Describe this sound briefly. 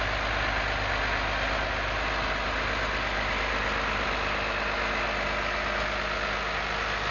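New Holland T6050 tractor's diesel engine running steadily under load while pulling a plough through the soil.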